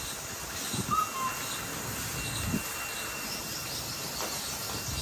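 Outdoor farm ambience: irregular low rumbling thumps, a short two-note bird chirp about a second in, and a faint steady high whine.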